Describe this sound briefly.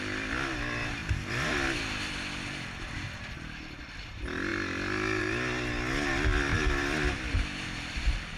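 Motocross dirt bike engine revving up and backing off over and over as the bike is ridden round the track, with rising pitch on each pull. Scattered low thumps come through the helmet-mounted microphone.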